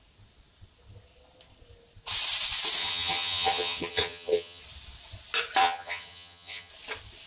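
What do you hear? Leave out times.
A spoon stirring and clicking against a kadai of frying onion and coconut.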